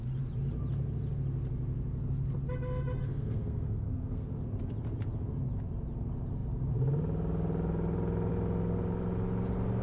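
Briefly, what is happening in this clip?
A pickup truck's engine and road noise, heard inside the cab while driving.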